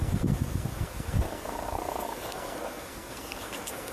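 Handling rumble on the camera microphone as fingers fumble a plastic plant label close to it: low irregular thumps for about the first second and a half, then quiet outdoor air with a short faint buzz about two seconds in.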